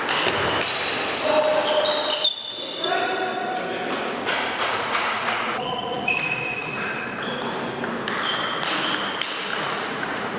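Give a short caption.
Table tennis ball clicking off the bats and table in doubles rallies, with breaks between points.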